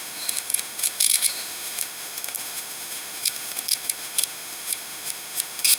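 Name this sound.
wood boards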